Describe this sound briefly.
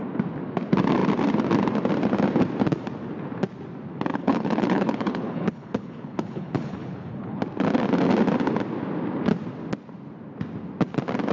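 Aerial fireworks display.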